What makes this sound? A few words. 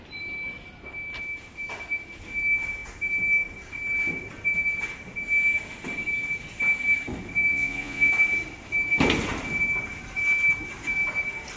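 reversing alarm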